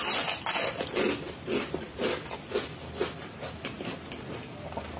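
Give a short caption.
Close-miked eating: chewing mouthfuls of pani bhat (rice soaked in water) and crunching fried snack chips, in irregular bursts of crisp crunches with chewing and pauses between.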